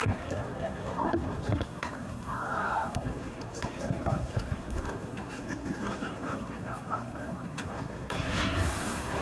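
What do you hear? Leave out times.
Cricket-ground ambience picked up by the broadcast.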